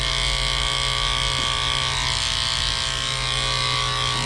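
Electric pet grooming clippers running with a steady buzz as they shave a puppy's fur.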